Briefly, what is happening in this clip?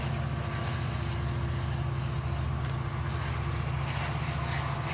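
Amtrak EMD F59PHI diesel locomotive pushing its passenger train away, its engine drone steady under load and fading as it recedes.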